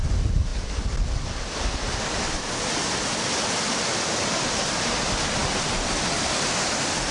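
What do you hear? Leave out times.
Heavy storm surf on the Baltic Sea: waves breaking and washing up a sandy beach in a steady roar.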